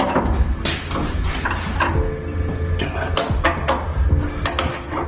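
Irregular metallic clinks and clicks of a hand wrench working the bolts of a VW T4 front door's new hinges, tightening them to hold the freshly hung door.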